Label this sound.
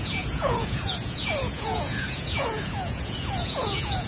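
francolin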